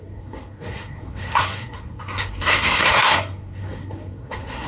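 Small metal parts and tools clinking and clattering on a metal workbench: a short knock about one and a half seconds in, then a longer rattle of clinks, the loudest, around three seconds in.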